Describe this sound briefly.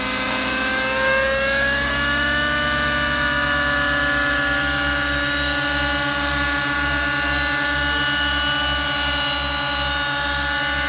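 Radio-controlled model helicopters flying, a high whine of several tones together.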